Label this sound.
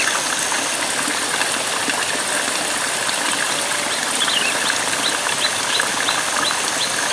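stream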